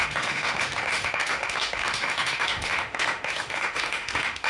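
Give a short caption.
Small audience applauding, many hands clapping at once.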